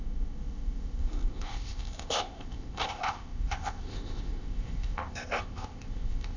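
Black plastic takeout bowl being set down and food handled on a table: a scatter of light clicks and taps over a steady low hum.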